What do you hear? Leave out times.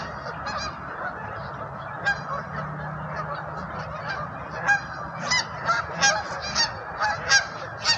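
A large flock of Canada geese on the water, honking and calling without pause.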